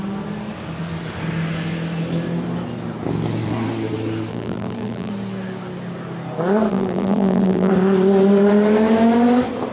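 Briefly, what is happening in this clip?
Audi 90 IMSA GTO race car's turbocharged five-cylinder engine running hard.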